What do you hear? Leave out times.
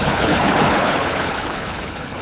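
Small sea waves breaking and washing up a sand beach.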